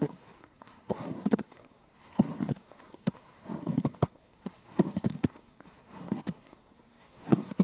Sound effects > Human sounds and actions
footsteps on snow
footsteps snow, recorded with zoom h6
winter, snow, footsteps, walk